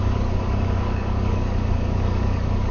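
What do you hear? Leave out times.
Motorcycle engine running steadily at low speed, heard from on the bike, a constant low hum with no revving.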